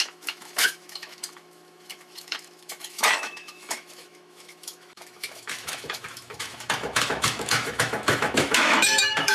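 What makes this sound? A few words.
air drill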